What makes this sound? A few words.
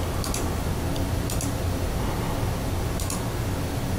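computer mouse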